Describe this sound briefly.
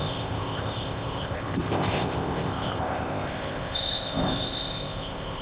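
Insects chirring in one steady high-pitched drone.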